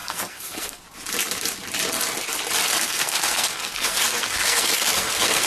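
Thin clear plastic bag crinkling and rustling as a paper instruction booklet is pushed into it. The sound dips about a second in, then picks up as steady dense crinkling for the rest.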